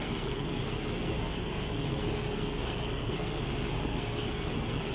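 Steady drone of running machinery and ventilation, with a faint steady hum in it. A couple of faint light ticks come near the end.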